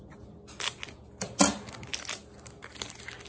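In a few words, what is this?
foil wrapper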